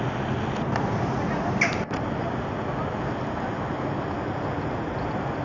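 Steady outdoor background noise, with two brief high chirps about a half and one and a half seconds in.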